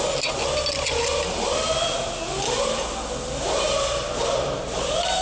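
Light metal clicks and clinks as parts of a seized Hyundai D4CB diesel engine (connecting rod, crankshaft and bearing shells) are handled during teardown. A cluster of clicks comes about a second in and another near the middle. Under them a faint tone rises and falls repeatedly.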